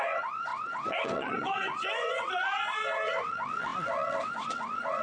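Car alarm going off after a knock on the parked car: a rapid, repeating run of falling chirps, about four or five a second, with a lower double beep about once a second.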